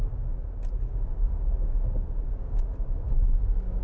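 Cabin noise of a Range Rover Velar SV Autobiography Dynamic Edition cruising at expressway speed: a steady low road-and-engine rumble. A steady low hum joins near the end.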